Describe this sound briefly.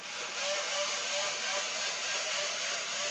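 K'Nex Command-A-Bot robot's small electric gear motors whirring in three bursts as it is driven by remote control.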